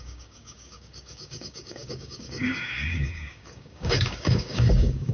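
Graphite pencil scratching faintly on paper while shading. A few louder thumps and rustles follow from about three and a half seconds in.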